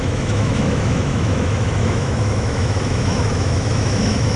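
Yamaha WR250 single-cylinder enduro dirt bike engines running as the riders pull away, heard from a helmet camera on the rider's own bike.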